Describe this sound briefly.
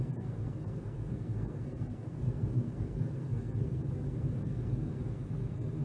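Car driving, heard from inside the cabin: a steady engine and road rumble. A few short knocks sound through it.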